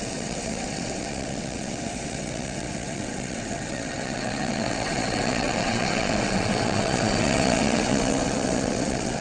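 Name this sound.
lorry engine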